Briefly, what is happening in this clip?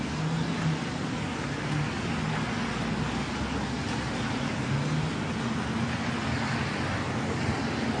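Steady street traffic on a rain-wet road: passing cars, engine hum and tyre noise on wet asphalt.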